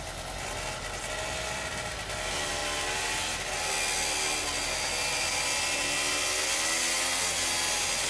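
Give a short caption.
Small motor scooter engine running as it is ridden with two people aboard, its pitch rising and falling with the throttle.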